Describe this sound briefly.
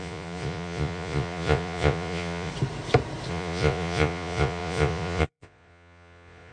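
Knife chopping pickles on a wooden cutting board.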